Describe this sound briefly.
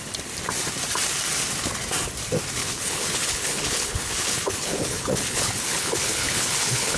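Few-days-old piglets giving soft, short grunts and squeaks now and then as they root about in straw bedding, faint over a steady hiss.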